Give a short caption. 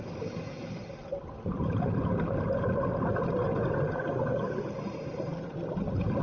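Scuba diver breathing through a regulator underwater: a short hiss on each inhale.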